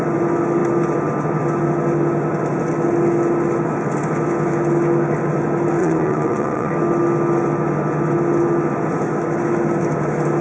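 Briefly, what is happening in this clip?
Airbus A320's jet engines at idle while taxiing, heard inside the cabin.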